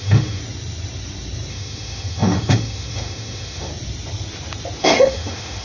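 A metal kettle set down on the top of a sheet-metal heater stove with two clunks. More knocks of household objects being handled follow: a pair midway and the loudest pair about four and a half seconds in.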